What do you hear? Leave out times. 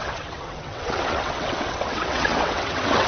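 Ocean surf: waves breaking and washing up a beach.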